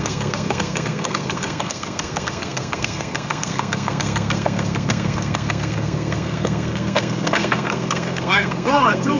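Shod hooves of a gaited horse striking asphalt in a quick, even clip-clop as it singlefoots along the road, over a steady low hum from a vehicle engine. A voice comes in near the end.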